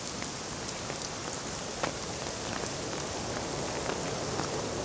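Steady rain falling, an even hiss with scattered single drops tapping.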